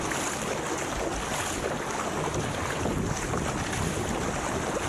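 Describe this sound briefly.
Wind buffeting the microphone and water rushing past a surfski hull at speed.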